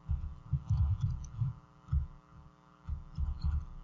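Soft, irregular low thumps over a steady electrical hum.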